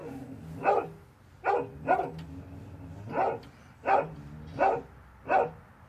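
A dog barking repeatedly, about eight short barks roughly two thirds of a second apart, starting half a second in, over a faint steady low hum.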